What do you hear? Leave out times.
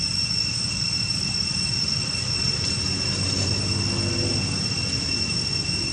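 Steady, high-pitched insect drone over a low background rumble.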